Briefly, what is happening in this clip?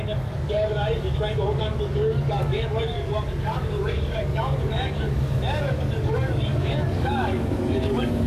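A field of sportsman modified dirt-track race cars running laps at racing speed, their V8 engines droning steadily and swelling a little as cars go by. Indistinct voices carry over the engines.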